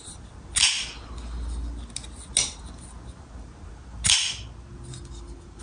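Reate Matt Diskin IDF titanium folding knife's blade being flipped open, three sharp metallic snaps about a second and three-quarters apart as the blade swings out and locks.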